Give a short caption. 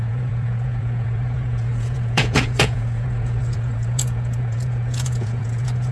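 A hot glue gun set down on the craft table.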